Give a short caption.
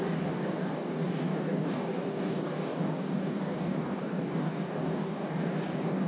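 Metro train accelerating out of a station, heard from inside the car.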